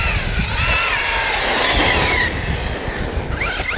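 Arrma Kraton V4 6S RC monster truck's brushless motor whining as it drives on asphalt, its pitch rising and falling in arches with the throttle, with a few sharp rises near the end, over a steady low rumble.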